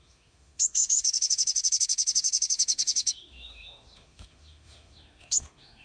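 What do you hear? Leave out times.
Male olive-backed sunbird singing.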